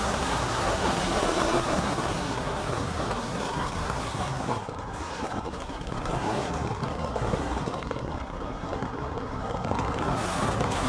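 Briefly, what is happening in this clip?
Wind noise from the airflow buffeting the microphone of a small camera carried on an unpowered EPP foam flying-wing glider as it slope soars: a loud, steady rush that swells and eases, dipping briefly several times.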